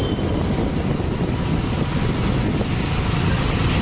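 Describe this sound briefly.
Steady rumble of wind buffeting the microphone on a moving two-wheeler, with the two-wheeler's engine running underneath.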